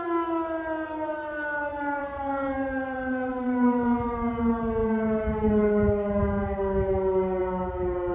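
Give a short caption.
ACA Penetrator-20 rotating tornado siren, with a 7.5 HP DC motor and 9-port chopper, sounding its steady alert signal as a test.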